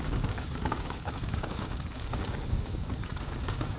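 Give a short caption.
Mountain bike descending a dirt downhill trail: a steady low rumble of tyres and wind, broken by frequent short clattering knocks and rattles from the bike.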